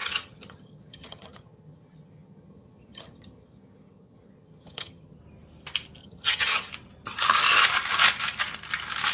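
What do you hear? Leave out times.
A metal spoon scooping candied pecans off a sugar-dusted metal sheet pan and dropping them into a plastic container.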